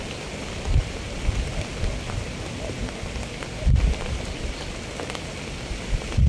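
Steady rain hiss with a few soft low thumps. Near the end a loud, uneven low rumble sets in.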